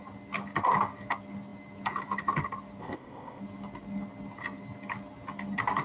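Computer keyboard being typed on in short bursts of key clicks, with pauses between them, over a faint steady hum.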